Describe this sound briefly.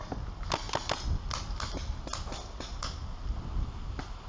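Paintball markers firing.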